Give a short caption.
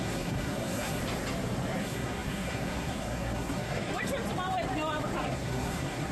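Store ambience: indistinct voices of people nearby, coming and going, over a steady background noise.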